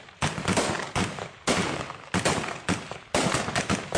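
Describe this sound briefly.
Firefight gunfire: automatic weapons firing rapid bursts mixed with single shots, shot after shot.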